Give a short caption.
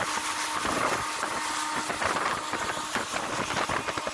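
Express passenger train running at speed, heard from an open coach door: a steady rumble of wheels on rails with quick irregular clatter over joints and rushing air.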